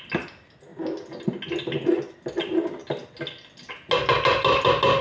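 Red palm oil squeezed from an upturned plastic bottle into a stainless steel pot: soft glugs and clicks, then from about four seconds in a louder, rapid sputtering crackle as the oil spurts out.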